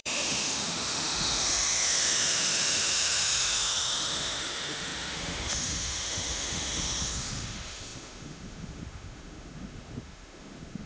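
Fire hose nozzle shooting a jet of water, a loud steady hissing rush mixed with wind on the microphone, starting suddenly. The rush fades about seven and a half seconds in, leaving wind noise and a low rumble.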